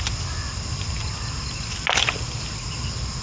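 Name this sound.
knocks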